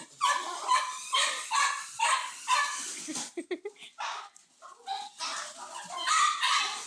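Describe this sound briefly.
Several small dogs barking and yapping rapidly and almost without a break at a remote-control toy car, high-pitched and agitated, with a couple of brief lulls.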